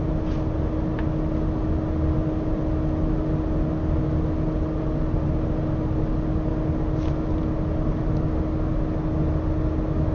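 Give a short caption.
A steady mechanical hum with one constant tone.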